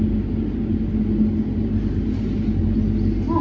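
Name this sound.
rumble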